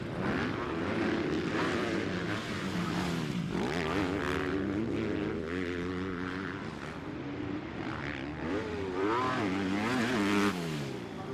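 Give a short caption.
Several motocross bikes' engines revving up and down on the track, their pitch rising and falling over and over as the riders open and close the throttle, with more than one bike heard at once.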